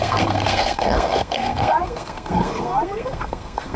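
Piglets squealing and grunting close up: short squeaky calls that rise and fall, coming in a quick run about halfway through.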